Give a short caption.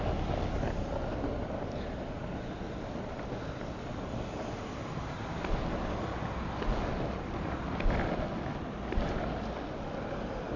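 Longboard wheels rolling on asphalt with a steady rumble, with wind on the microphone.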